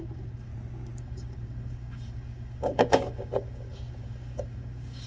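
A hard-boiled egg and a raw egg spinning on a glass-top stove, with a few light clicks about three seconds in as a hand stops them, over a steady low hum.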